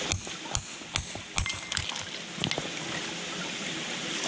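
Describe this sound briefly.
Small hammer striking layered rock to split it, sharp knocks.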